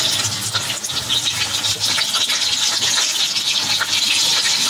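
Batter-coated chicken pieces deep-frying in hot oil: a steady sizzle full of fine crackles.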